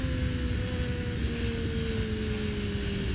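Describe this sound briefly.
Triumph Street Triple 675's inline three-cylinder engine with a custom exhaust, heard from on board at track speed: the note climbs under hard acceleration and steps down at each upshift.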